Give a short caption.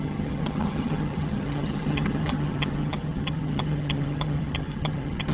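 Car driving in city traffic: a steady low rumble of engine and road noise.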